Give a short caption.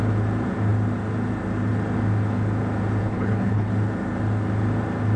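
Boat engine running steadily underway, a constant low drone.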